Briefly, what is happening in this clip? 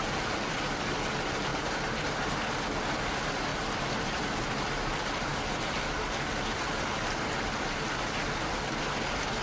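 Steady rain falling, an even hiss that runs without a break.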